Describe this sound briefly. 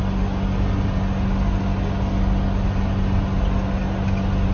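John Deere tractor engine running steadily under load while mowing alfalfa, heard from inside the cab as a constant low drone.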